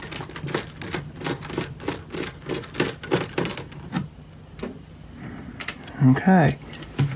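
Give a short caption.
Runs of rapid small clicks from a hand screwdriver backing out small screws from a laptop's metal chassis, in about four bursts separated by pauses.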